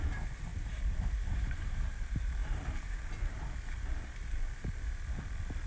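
Wind buffeting the microphone on a small boat at sea, a heavy uneven low rumble, with a few light knocks.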